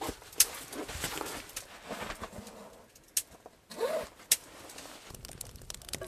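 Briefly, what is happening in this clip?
Small kindling fire catching from birch bark and crackling. A stretch of louder knocks and rustling follows.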